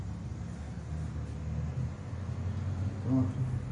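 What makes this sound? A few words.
traffic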